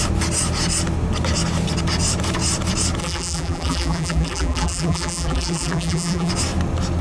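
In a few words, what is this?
tablet stylus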